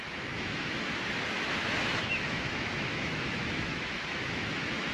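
Steady rush of small Caribbean waves breaking on a sandy beach.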